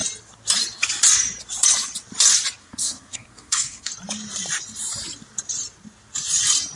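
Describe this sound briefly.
Heavy steel training sabres clashing in irregular flurries of sharp metallic clinks and scrapes, blade on blade.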